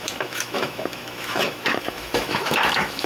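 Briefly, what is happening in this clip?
Handling noises from pulling a USB SD card reader out of a computer and taking the SD card out: a quick run of small clicks, taps and scrapes with bits of rustling.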